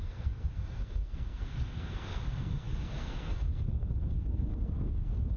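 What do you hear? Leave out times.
Wind buffeting the microphone with a heavy low rumble.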